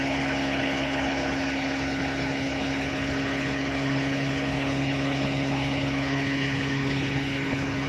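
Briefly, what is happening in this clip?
Speedboat engine running steadily at cruising speed, an unbroken hum, with the rush of water past the hull.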